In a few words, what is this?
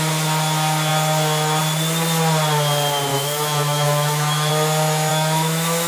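orbital sander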